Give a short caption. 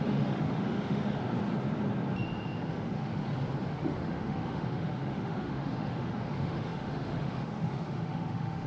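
Steady, loud mechanical roar like a running engine, even throughout.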